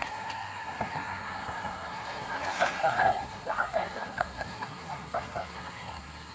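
Water swishing and sloshing as a person wades out through a shallow, muddy river, over a low steady rumble.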